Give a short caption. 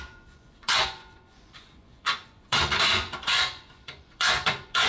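Junior hacksaw with a steel blade cutting into the front of an eGPU enclosure. A few light scrapes start the cut.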